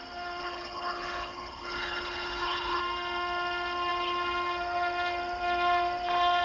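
Horn of an approaching WAP-5 electric locomotive sounding one long continuous blast, its pitch shifting about two seconds in, growing louder as the train nears.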